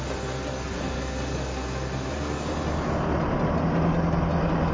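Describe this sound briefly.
Steady heavy-vehicle noise: a large military transport aircraft on the ramp with a high whine over a low hum.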